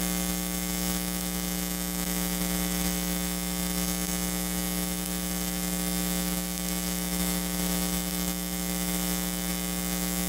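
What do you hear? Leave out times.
Steady electrical hum with a constant hiss underneath, unchanging throughout, on a blank stretch of recording with no programme sound.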